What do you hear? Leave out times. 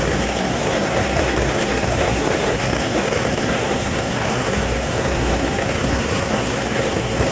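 Heavy rain falling steadily on dense foliage, a constant even hiss.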